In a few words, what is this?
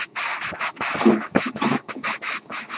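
paper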